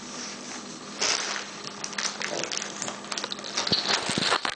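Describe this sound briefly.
Irregular rustling and clicking handling noises.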